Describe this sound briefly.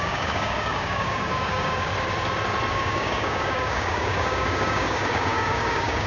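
Cat 953D track loader's diesel engine running as the machine travels, with a whine that rises and falls.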